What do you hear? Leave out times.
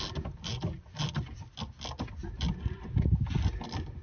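Quarter-inch drive hand ratchet with a hex bit socket clicking in quick runs as it is swung back and forth, undoing a brake caliper guide bolt.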